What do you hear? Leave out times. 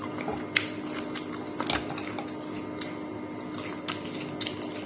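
A person eating fried round scad (galunggong) with her fingers: close chewing, lip smacks and finger sucking heard as scattered soft wet clicks, over a faint steady hum.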